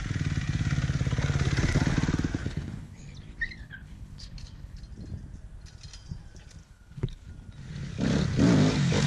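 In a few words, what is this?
motorcycle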